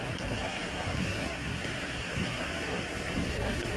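Indistinct voices of people talking at a distance, over a steady low rumble.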